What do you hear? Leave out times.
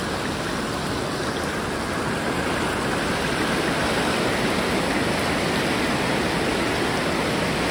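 River water of the Nagara River rushing steadily, a continuous loud wash of moving water.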